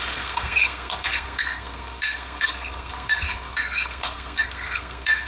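Beaten egg with sliced onion and green chilli is poured into hot oil in a frying pan. It sizzles loudest at first, then settles to steady frying with frequent sharp clicks and crackles.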